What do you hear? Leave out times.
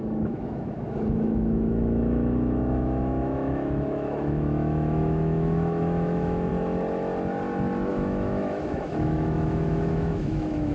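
Corvette C5's 5.7-litre V8 heard from inside the cabin on a racetrack lap.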